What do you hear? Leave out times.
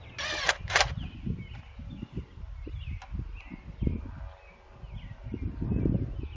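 Outdoor ambience with birds chirping over a low rumble, broken by three short, loud whirring bursts of work noise while a chainsaw-mill guide board is set up on a log. The last stretch is quieter, with a faint steady hum.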